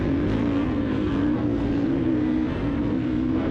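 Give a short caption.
Off-road motorcycle engine running hard under throttle as the bike is ridden along a dirt track, heard from the rider's helmet camera.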